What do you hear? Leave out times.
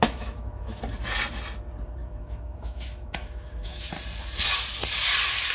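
Sliced pork frying in hot oil in a stainless steel pan.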